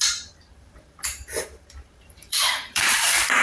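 Close-miked slurping and sucking of seasoned juice from a boiled blue crab shell, in several short hissy bursts with quiet gaps, the longest near the end.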